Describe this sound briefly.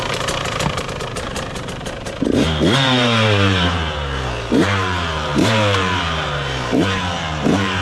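KTM dirt bike engine idling.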